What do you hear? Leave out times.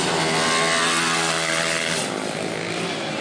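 Small racing motorcycle engines of pitbikes and Ohvale minibikes revving up and down through the gears as they lap the circuit, several at once.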